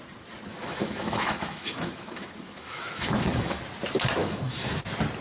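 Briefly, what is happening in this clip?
Bedding rustling and an inflatable air mattress creaking as a person climbs onto it and settles down to lie under a blanket. The movements come in irregular bursts, with a few sharp knocks.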